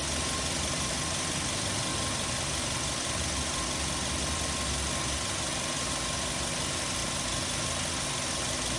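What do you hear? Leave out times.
Suzuki Swift's 1.5-litre four-cylinder petrol engine idling steadily, heard close up from the open engine bay.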